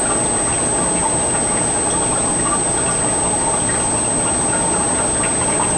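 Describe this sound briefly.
Steady trickle and hum of the aquarium's water circulation, with scattered faint small ticks and pops, over a constant thin high-pitched whine.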